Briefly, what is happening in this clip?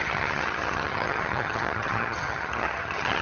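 Table tennis rally.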